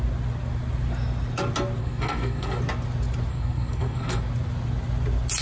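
Light clicks and crackles of food being handled and eaten by hand, then near the end a sharp pop from a soda can's tab being worked open. A steady low hum runs under it all.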